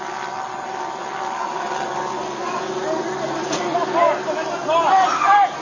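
A vehicle engine running and revving, its pitch climbing slowly. In the second half, indistinct voices rise over it and become the loudest sound.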